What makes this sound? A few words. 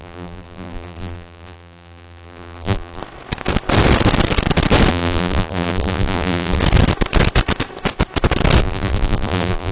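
radio static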